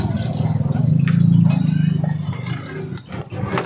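Motorcycle engine running close by, a low pulsing rumble that grows louder about a second in and eases off after two and a half seconds.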